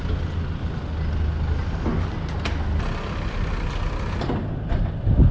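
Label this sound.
truck engine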